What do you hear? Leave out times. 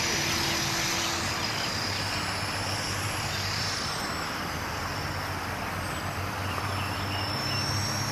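Radio-controlled model airplane in flight: a thin high whine from its motor and propeller that rises and falls with the throttle over a steady background hum.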